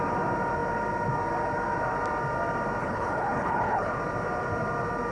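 Steady stadium crowd noise from the terraces during open play, heard through an old match broadcast. Several steady held tones sound through the first half, and a short rising-and-falling call comes about three and a half seconds in.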